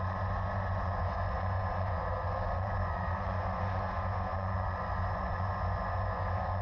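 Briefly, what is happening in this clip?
Blade 350 QX2 quadcopter's four brushless motors and propellers in flight: a steady, loud whine and buzz of several close tones whose pitch wavers slightly with the throttle. It is picked up up close by the camera mounted on the drone.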